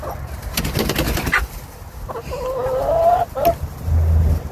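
Domestic hens in a coop: a quick run of sharp wing flaps about a second in, then a hen's drawn-out, wavering call lasting just over a second.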